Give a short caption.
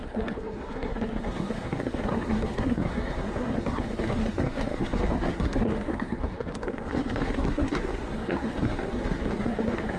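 Mountain bike being ridden over a rocky trail: a steady rumble of tyres on rock and gravel, with scattered clicks and rattles from the bike, over a steady low hum.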